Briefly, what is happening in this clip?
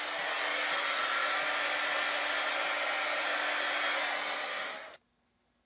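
Small handheld heat gun blowing steadily, its fan motor giving a steady hum under the rush of air, drying the freshly rinsed, gel-coloured steel test bar.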